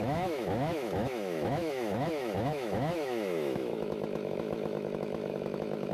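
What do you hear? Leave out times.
Large STIHL chainsaw cutting into a downed red oak log, its engine revving up and dropping back over and over as the chain bites and eases in the cut.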